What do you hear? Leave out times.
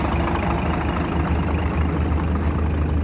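Scania LK420 coach's diesel engine idling steadily, growing gradually fainter.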